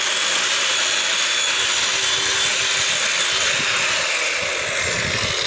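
Metro corded electric chainsaw running at full speed as its chain cuts through a log: a loud, steady motor-and-chain whine that eases slightly over the last couple of seconds as the bar comes out of the wood.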